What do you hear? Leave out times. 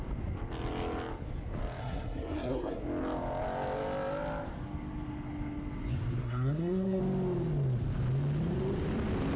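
A 2001 Ford Mustang GT's V8 engine running, heard from inside the car.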